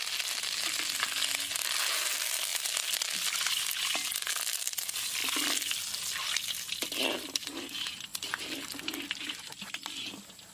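Curry leaves sizzling and crackling in hot oil in an iron kadai, starting sharply as they drop in and dying down near the end.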